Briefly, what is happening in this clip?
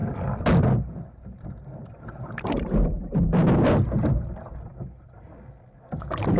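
Water splashing and rushing over a sea kayak's deck as the boat capsizes and is rolled back upright, heard as loud surges with sharp splashes.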